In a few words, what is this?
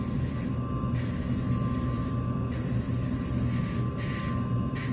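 dental equipment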